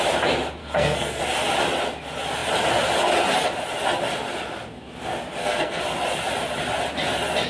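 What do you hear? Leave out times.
A long straightedge scraping across fresh cement plaster on a wall, in repeated uneven scraping strokes as the plaster is levelled.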